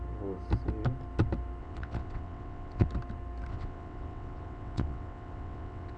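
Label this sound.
keyboard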